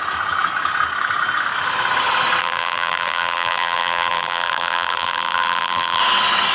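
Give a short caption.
Model trains running on a model railway layout, with a steady whir of small electric motors and wheels rolling on the rails.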